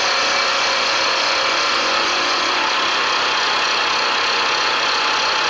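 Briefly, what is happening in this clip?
Milling machine fly cutter taking a continuous facing cut across the cast-iron vice ways of a power hacksaw body.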